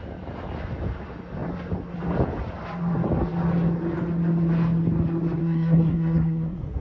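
Aircraft engine noise with wind buffeting the microphone. A steady low drone comes in about two and a half seconds in and drops away near the end.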